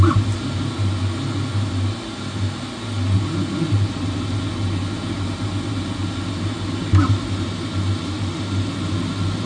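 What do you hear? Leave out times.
Flsun V400 delta 3D printer running a print: a steady mechanical hum from its motors and fans.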